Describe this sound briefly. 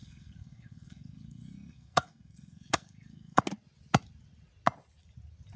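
Large machete-style chopper hacking goat meat and bone on a wooden chopping block: a long series of sharp, irregularly spaced chops.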